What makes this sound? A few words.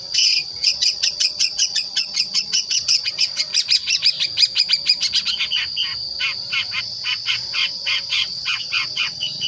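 shrike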